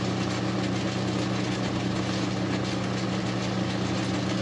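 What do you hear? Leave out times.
Metal lathe running under power, turning and truing up a threaded insert held on a spark plug in the chuck, with a steady motor hum.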